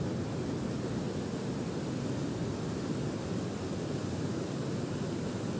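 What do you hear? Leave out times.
Mountain stream rushing over and between rocks: a steady, unbroken rush of water.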